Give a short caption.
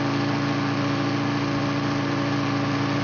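ASP FS400AR five-cylinder four-stroke radial model aircraft engine running with a Menz 20x10 propeller.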